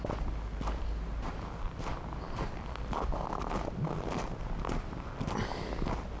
Świeradów-Zdrój, Polen - Hotel courtyard
Poland, 20 January